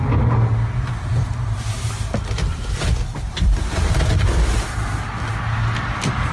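Low, uneven rumble with light knocks and a sharp click about five and a half seconds in. Near the end a steady buzzer tone starts.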